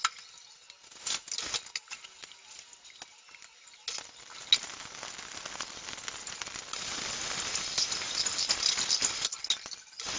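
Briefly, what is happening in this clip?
Dishes and utensils clinking and knocking as they are scrubbed in a kitchen sink, with the tap running in bursts.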